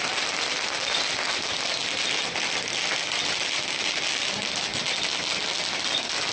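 A long string of firecrackers going off in a dense, continuous crackle.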